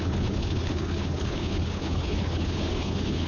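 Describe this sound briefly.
Suzuki Jimny's engine and road noise heard inside the moving car: a steady engine drone with a constant hum of tyres on the road, broken by a few short thumps.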